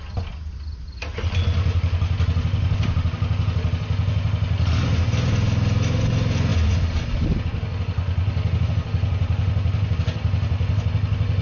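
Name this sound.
small engine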